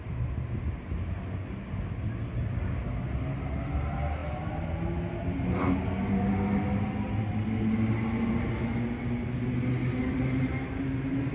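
Electric suburban train running through the station: a steady low rumble, joined about three and a half seconds in by a motor whine that slowly rises in pitch. There is one sharp click about five and a half seconds in.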